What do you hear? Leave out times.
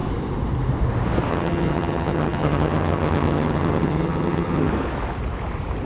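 Small Mediterranean waves breaking and washing up the beach.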